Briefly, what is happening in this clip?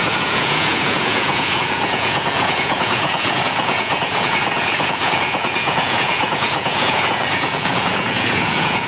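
Electric-locomotive-hauled express train passing close by at speed: loud, steady rushing and clatter of the coaches' wheels over the rails.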